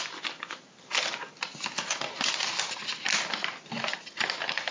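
Sheet of A4 paper being folded and handled, crinkling and rustling in quick irregular crackles, with a short pause about a second in.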